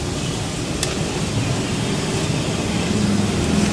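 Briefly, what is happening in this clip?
Steady low hum and rushing background noise, traffic-like.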